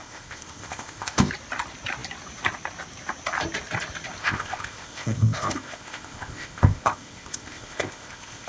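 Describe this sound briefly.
German shepherd panting softly, with scattered faint clicks and a few soft low thumps.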